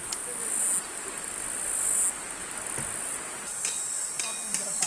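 Insects chirring in a steady high-pitched chorus, swelling louder twice in the first half. A few faint clicks come near the end.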